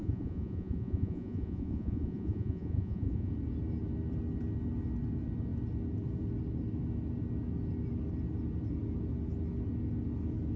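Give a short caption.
Boeing 737-700's CFM56-7B turbofan engines at climb power after takeoff, heard from inside the cabin over the wing: a loud, steady rumble with a constant engine hum.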